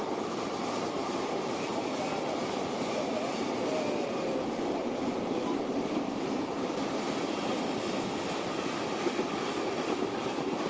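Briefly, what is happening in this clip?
Ride-on live steam locomotive working as it pulls a train of miniature cars, its steel wheels rolling and clicking along the rails.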